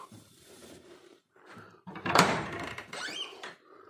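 Wooden room door being opened: a sharp clack about halfway through, followed by a brief squeak.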